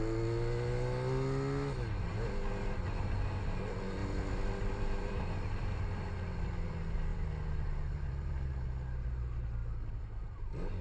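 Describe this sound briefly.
Twin-engined Cub-style step-through motorcycle under way.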